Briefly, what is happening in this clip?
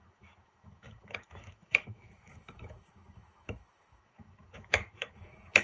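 Kitchen knife slicing through a lemon on a plate: irregular sharp clicks and taps as the blade comes down on the plate.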